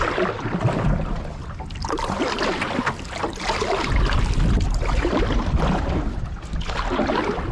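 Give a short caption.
Canoe paddle strokes, the blade pulling and splashing through lake water in a repeated rhythm of swells.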